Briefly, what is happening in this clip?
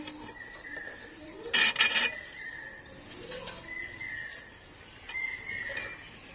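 Light clicks and taps of steel tweezers, soldering iron and solder wire against a workbench during hand soldering of header pins onto a small circuit board, a few of them sharper.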